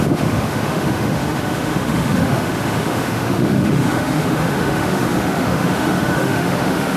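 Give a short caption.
Motorboat under way: steady wind buffeting on the microphone over the boat's engine and water rushing along the hull.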